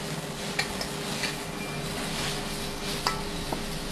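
Plastic-gloved hands kneading and rubbing marinade into a raw whole chicken in a stainless steel bowl: wet squishing and glove rustling, with a few light clicks. A faint steady hum runs underneath.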